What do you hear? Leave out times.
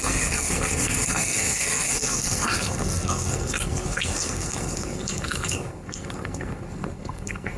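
A person chewing food, with light clicks and crinkles as fingers pick food off an opened paper food wrapping.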